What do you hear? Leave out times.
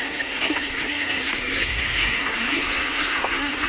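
Water from a small park fountain splashing and trickling into a pond, a steady low wash, with a faint steady hum and a few soft ticks over it.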